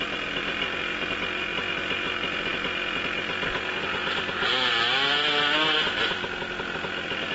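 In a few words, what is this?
motorcycle engine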